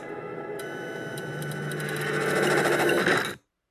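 A sharp hit, then a harsh mechanical buzz with a low hum that grows louder and cuts off suddenly about three and a half seconds in.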